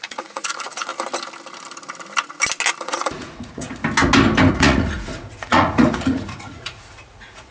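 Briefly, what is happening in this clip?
A microwave oven being taken apart by hand: a screwdriver turning out screws, and plastic and sheet-metal parts clicking, rattling and clattering as they are worked loose and handled.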